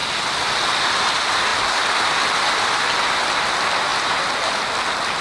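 A large audience applauding: a loud, steady wash of clapping that breaks out suddenly as the speaker pauses and eases slightly near the end.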